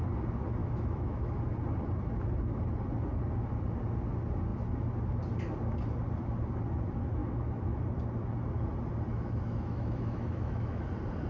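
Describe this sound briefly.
Interior running noise of a JR East E233 series 2000-subseries electric commuter train travelling at steady speed: a continuous low rumble of wheels on rail.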